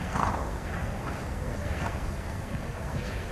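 A horse walking on a sand arena: faint, soft hoofbeats at uneven intervals over a steady low hum.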